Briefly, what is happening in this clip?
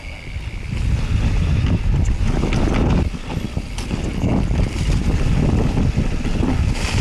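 Wind buffeting an action camera's microphone on a fast mountain bike descent, over tyres running on a dirt trail and the bike rattling and knocking over bumps.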